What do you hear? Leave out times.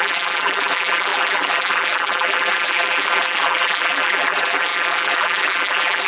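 Congregation applauding: steady, even clapping from many hands.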